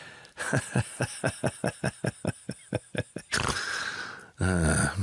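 Kitten lapping milk from a bowl, a quick even run of wet laps at about five a second. Then comes one sharp click and about a second of a low sound.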